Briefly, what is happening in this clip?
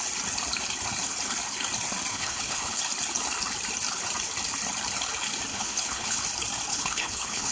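Water pouring steadily from a pipe outlet and splashing onto rocks and into a shallow pool: an even, unbroken splashing hiss with no let-up.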